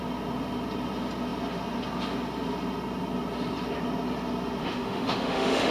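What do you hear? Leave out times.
Truck-mounted Tarrant leaf vacuum unit running steadily as it sucks up and shreds a pile of leaves, a drone with several fixed pitches, heard muffled through window glass.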